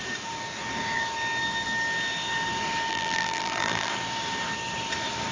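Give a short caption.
Esko Kongsberg XP cutting table's milling spindle whining at high speed as it routes lettering into 1-inch Gator foam board.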